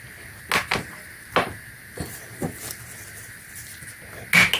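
Sharp metallic clicks and taps as a thin metal shield disc is worked into a ball bearing, pressed down at one edge and pried up at the other with a small pick. A few scattered clicks come first, then a quick cluster near the end.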